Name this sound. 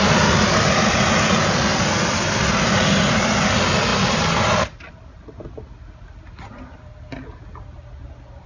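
foam sprayer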